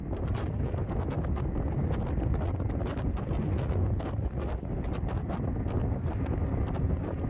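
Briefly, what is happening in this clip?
Open aluminium runabout under way at speed with its Tohatsu MFS60 three-cylinder outboard: wind buffets the microphone over the motor and the water rushing and slapping at the hull, with many irregular knocks.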